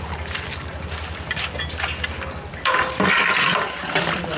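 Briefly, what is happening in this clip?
Raw beef, spices and oil being stirred with a long metal ladle in a large aluminium pot.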